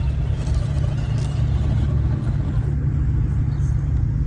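Radio-controlled scale crawler trucks driving slowly over asphalt: a faint electric motor whine over a steady low rumble.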